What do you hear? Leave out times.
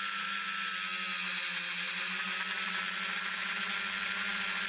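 The electric motors and propellers of an F550 hexacopter whirring steadily in flight, heard up close from the airframe. The whine shifts slightly up and down in pitch over a constant low drone, with a steady high tone above it.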